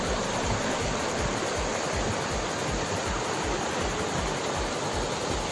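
River water rushing and churning over shallow rock ledges below a waterfall, a steady unbroken rush.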